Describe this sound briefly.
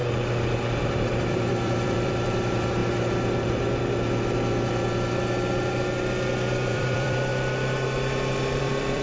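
Kawasaki Z900RS inline-four engine and exhaust running steadily while cruising, its pitch drifting slowly up and down with small throttle changes.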